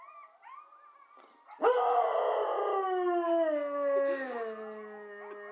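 English springer spaniel howling: about one and a half seconds in it breaks into one long, loud howl that slides down in pitch and then holds low. Before and under it, fainter wavering howls and yips of coyotes play from a recording.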